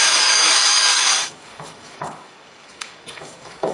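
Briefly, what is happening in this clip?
Cordless drill running a countersink bit into plywood.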